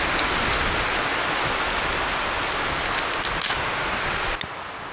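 Dry grass tinder bundle crackling and rustling as it is rubbed and fluffed between the hands, a run of sharp crisp crackles, the loudest about three and a half seconds in, over a steady hiss of wind. A sharp click comes shortly before the end, after which the hiss drops away suddenly.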